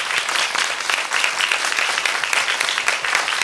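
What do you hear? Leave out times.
Studio audience applauding: many hands clapping steadily.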